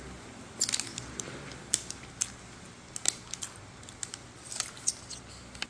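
Scattered small clicks and scrapes from a takeout lunchbox and utensils being handled as a meal begins, over a steady low hum.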